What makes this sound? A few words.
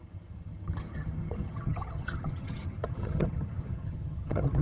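wind noise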